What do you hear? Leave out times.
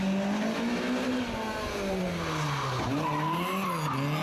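A car engine driven hard, its revs climbing and dropping several times as the driver accelerates between cones and lifts off for the turns. The tyres squeal and scrub through the tight turns.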